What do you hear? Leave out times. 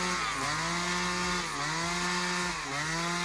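Tuned two-stroke scooter engine with a Yasuni expansion-chamber exhaust, held at high revs in a stationary burnout with the rear tyre spinning.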